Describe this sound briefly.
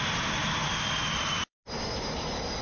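F/A-18 Super Hornet jet engines running at high power on a carrier's catapults: a loud, steady roar with a high turbine whine that glides up and down.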